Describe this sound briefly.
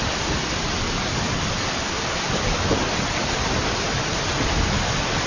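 Steady heavy rain with low rolls of distant thunder.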